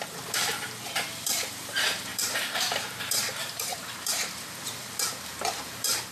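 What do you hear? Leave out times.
Diced Chinese sausage, fish balls and green beans sizzling in a steel wok while a spatula stir-fries them.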